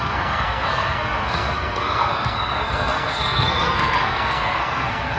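Steady din of a large hall full of volleyball courts: indistinct crowd chatter with scattered thuds of volleyballs being hit and bouncing.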